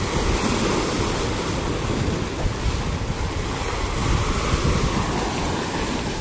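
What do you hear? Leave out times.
Sea waves washing onto the shore, with wind buffeting the microphone in an uneven low rumble.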